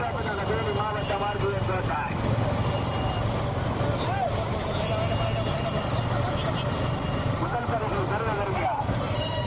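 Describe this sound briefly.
Excited shouting voices over the running engines of a pack of motorcycles chasing a bullock cart race. Horns give short toots in the first part.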